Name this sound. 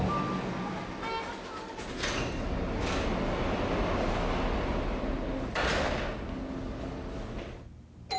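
door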